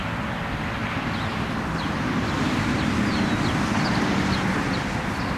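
The last of the Federal Signal 2001-130 siren's falling tone dies away right at the start, leaving outdoor ambience: low wind rumble on the microphone and scattered short bird chirps. A faint low hum swells about halfway through and fades near the end.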